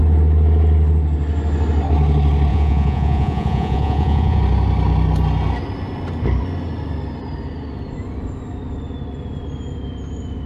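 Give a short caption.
A Volvo F16 Intercooler truck's inline-six diesel engine pulling at low speed, heard from inside the cab as a steady low drone.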